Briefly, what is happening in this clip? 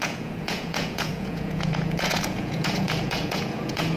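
Crisp crinkling and sharp plastic clicks as fingers handle and turn a sealed Wonder King plastic candy egg, its thin plastic shell and wrapping ticking and rustling in irregular quick clusters.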